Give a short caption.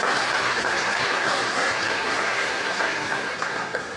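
Audience applauding.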